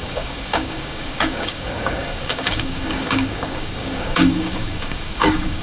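A handful of small sharp clicks and taps, about six spread over the seconds, the two loudest near the end: a screwdriver and screws working at a laptop's plastic hard-drive bay.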